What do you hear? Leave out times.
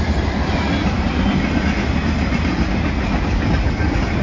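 Freight cars of a Union Pacific manifest train rolling past close by: a steady, loud rumble of steel wheels on the rails.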